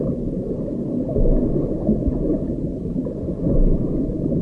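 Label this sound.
underwater water noise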